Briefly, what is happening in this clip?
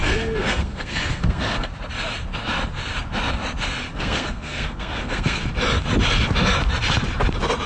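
Running footfalls and heavy breathing picked up by a body-worn camera on a player running across an artificial-turf pitch, with irregular thuds and rubbing on the microphone and faint shouts from other players.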